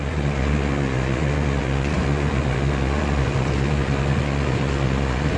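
Steady low background hum with a faint hiss over it.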